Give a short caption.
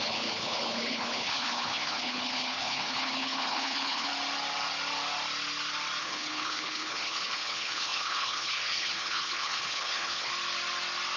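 Supercharged 6.2-litre LT5 V8 of a C7 Corvette ZR1 at full throttle on a chassis dyno, its pitch climbing steadily through a long pull.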